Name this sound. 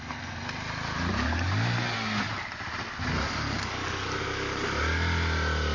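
dirt bike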